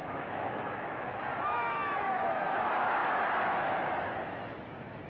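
Large cricket-ground crowd noise swelling to a roar and then easing off, with shouting voices running through it.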